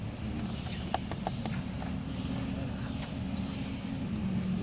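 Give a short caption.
Outdoor ambience: a steady low rumble.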